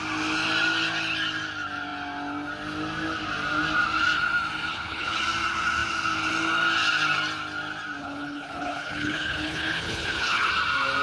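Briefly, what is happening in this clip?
A car spinning donuts: its tires squeal without a break while the engine revs rise and fall over and over.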